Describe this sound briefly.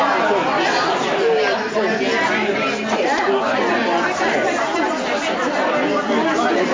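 Many people talking at once: a steady hubbub of overlapping conversation with no single voice standing out.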